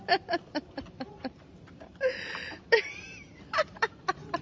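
A person laughing in rapid short bursts, with a breathy, wheezing stretch about two seconds in.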